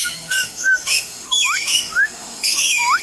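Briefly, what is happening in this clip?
Many birds calling at once.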